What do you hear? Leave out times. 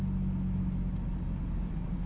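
Cummins ISX diesel engine of a 2008 Kenworth W900L heard from inside the cab while driving.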